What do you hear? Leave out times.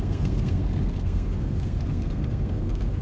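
Alfa Romeo Spider V6 heard from inside the cabin, running slowly down a snowy track on snow chains: a steady low rumble of engine and tyre noise.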